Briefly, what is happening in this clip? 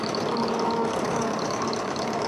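An engine running steadily at idle with a rapid pulsing beat, gradually fading.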